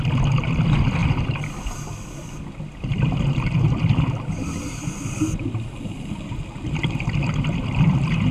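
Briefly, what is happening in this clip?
Scuba diver breathing through a regulator underwater.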